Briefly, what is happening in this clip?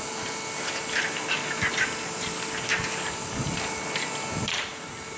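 Indoor climbing-hall background: a steady mechanical hum.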